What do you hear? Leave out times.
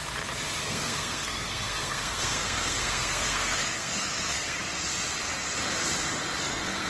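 Oxy-fuel cutting torches hissing steadily as they burn through thick steel plate. There are a few abrupt shifts in tone and level.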